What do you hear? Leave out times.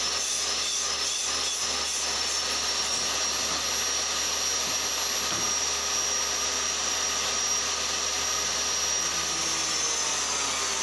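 Woodworking power saw running off-camera, cutting wood: a steady high whine that dips in pitch several times as the blade takes the load.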